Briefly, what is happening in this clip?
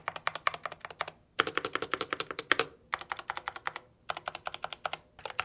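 Typing sound test on an Epomaker GK75 mechanical keyboard, which has optical switches, a thick metal plate and a foam- and silicone-dampened case.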